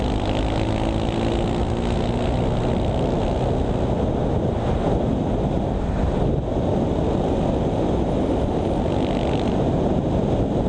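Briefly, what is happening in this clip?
KTM 690 SMC's single-cylinder four-stroke engine running under way, heard from a helmet-mounted camera with heavy wind noise over the microphone.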